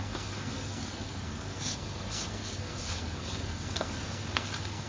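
A wet plaster-of-Paris splint slab being squeezed and stroked by gloved hands over a bucket, with water dripping and splashing back into the bucket in short, scattered bursts. This is the step of stripping excess water off the slab before it is laid on. A steady low hum runs underneath and is the loudest sound.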